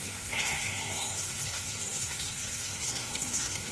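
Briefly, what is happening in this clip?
Sliced onions sizzling in hot oil in a pot.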